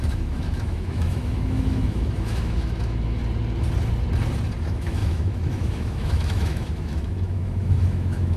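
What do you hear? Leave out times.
Inside a Scania N230UD OmniCity double-decker bus on the move: a steady low drone from its Scania DC9 engine and ZF 5HP500 automatic gearbox, with interior fittings rattling throughout.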